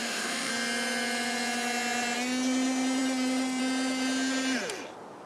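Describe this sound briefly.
Electric motors of a radio-controlled toy excavator whining in runs as the boom, arm and cab are worked.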